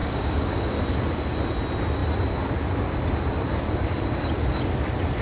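Steady low rumble of a distant diesel freight train as it moves away down the track, with a faint, steady high whine above it.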